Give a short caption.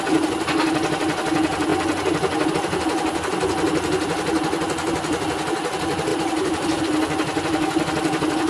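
CNY portable computerised embroidery machine stitching a design, its needle running at a steady fast rate with an even mechanical hum and rapid ticking. It runs without trouble on a test after servicing.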